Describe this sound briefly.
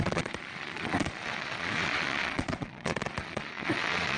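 Aerial firework shells bursting in a rapid, irregular series of sharp bangs.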